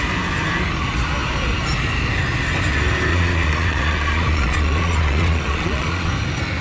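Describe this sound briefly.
Steady city street noise: traffic running, with faint voices in the background.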